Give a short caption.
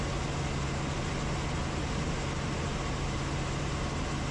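Helicopter in flight: a steady, loud engine and rotor drone, a constant low hum over a wide wash of noise.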